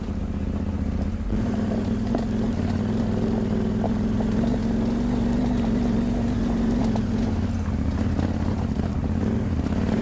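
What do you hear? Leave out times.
Adventure motorcycle engine running while riding, with wind noise.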